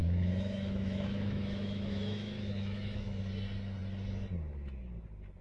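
Jeep Cherokee's swapped-in Nissan TD27 four-cylinder diesel revving up under load as it pulls away through deep snow, holding steady high revs, then dropping off about four and a half seconds in.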